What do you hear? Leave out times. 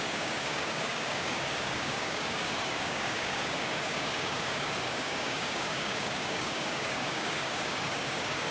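Very heavy rain falling, an even, unbroken hiss.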